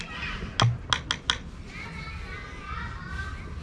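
Background chatter of distant voices. About a second in come four sharp clicks in quick succession, roughly a quarter of a second apart.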